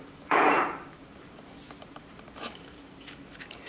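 A single sharp knock about half a second in, then a few faint clicks and taps, as a glass spice jar of ground cinnamon is handled.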